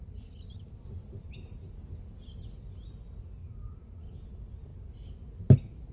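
Bush birds chirping in short scattered calls over a low background rumble. About two-thirds of the way through comes one sharp knock, the loudest sound, followed by two faint knocks.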